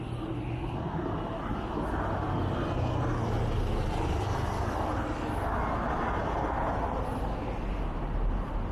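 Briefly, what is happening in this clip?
Street traffic: a car passing close by.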